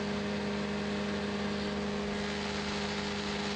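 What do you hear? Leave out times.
Small aircraft engine running steadily at cruise power in flight.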